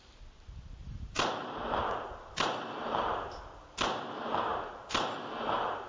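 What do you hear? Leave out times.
Smith & Wesson M&P22 pistol firing .22 LR rounds in slow, steady fire.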